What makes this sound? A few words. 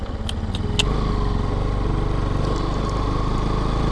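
motorcycle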